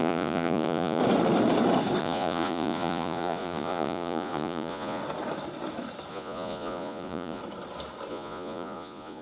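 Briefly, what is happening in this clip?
OO gauge model trains running on track.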